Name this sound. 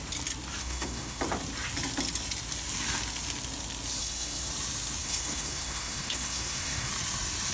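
steak sizzling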